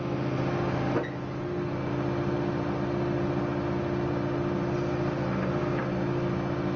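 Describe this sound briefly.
Caterpillar 330F hydraulic excavator running steadily, its diesel engine and hydraulics humming as it works a crusher attachment, with a few sharp knocks of the jaws on concrete.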